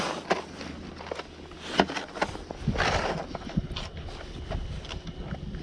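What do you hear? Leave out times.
Irregular low rumbling with scattered knocks and rustles: wind and clothing rubbing on a chest-mounted camera's microphone while fish are handled and unhooked on the ice.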